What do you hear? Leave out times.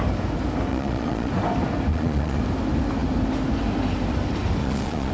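Sany crawler excavator's diesel engine running steadily as it digs and swings.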